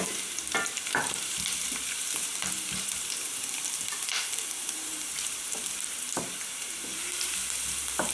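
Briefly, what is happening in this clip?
Chopped garlic sizzling in hot rapeseed oil in a stainless steel pan.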